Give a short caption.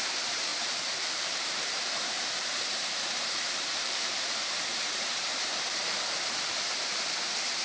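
Small waterfall pouring over rock into a shallow pool: a steady, even rush of falling water.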